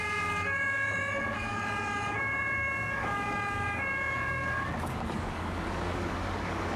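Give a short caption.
Fire engine's German two-tone warning horn (Martinhorn) sounding its alternating high-low signal, with a steady high tone alongside.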